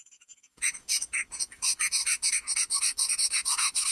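Felt-tip marker tip scratching on paper in rapid short back-and-forth strokes as it fills in small squares. The strokes begin about a second in, after a near-silent pause.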